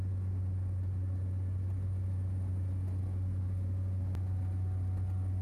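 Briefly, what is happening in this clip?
Cessna 208 Caravan's PT6A turboprop engine and propeller running, heard from inside the cabin: a loud, steady low drone with a thin, steady high whine above it.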